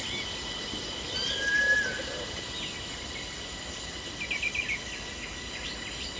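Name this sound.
train horn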